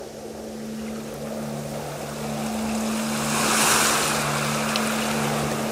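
Ocean waves and wind fading in, swelling in the middle, over a steady low hum.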